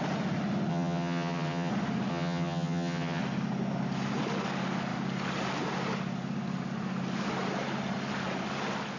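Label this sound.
waves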